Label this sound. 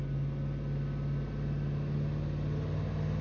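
pickup truck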